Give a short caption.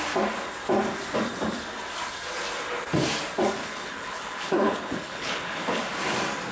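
Whole plucked chicken carcasses being handled at a stainless steel sink and table: scattered clunks and knocks against the metal.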